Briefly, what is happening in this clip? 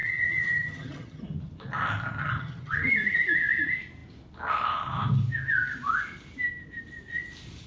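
A person whistling into a microphone.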